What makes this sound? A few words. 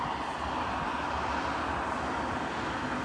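vehicle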